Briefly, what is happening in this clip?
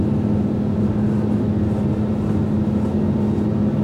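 Distant hydraulic excavators' diesel engines running steadily in a constant drone.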